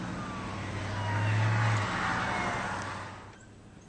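A motor vehicle passing close by on the road: its noise swells, then fades away about three and a half seconds in, with a faint tone dropping in pitch as it goes past.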